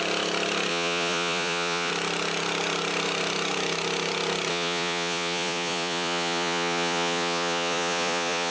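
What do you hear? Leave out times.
Wheel Horse garden tractor engine running hard and steady under load as it drags a weight-transfer pulling sled, holding a nearly even pitch.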